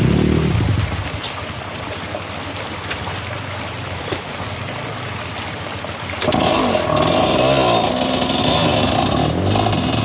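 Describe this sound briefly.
Dirt bike engine revving in short bursts, its pitch rising and falling again and again as the bike climbs over river boulders under varying throttle.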